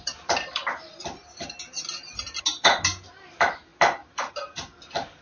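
Scattered light metal clinks and taps of a wire whisk and a steel pot of whisked yogurt being handled, with a dull thump about three seconds in.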